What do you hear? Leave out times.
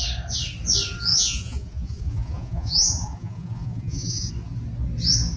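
A small bird chirping.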